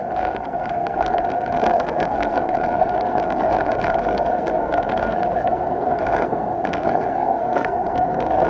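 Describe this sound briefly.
Mountain bike riding along a dirt trail: a steady buzzing hum from the moving bike.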